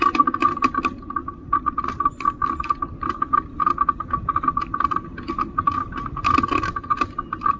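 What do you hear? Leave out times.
Bicycle freewheel ratcheting, a dense rapid clicking, with mechanical rattling from the bike, over a steady whine.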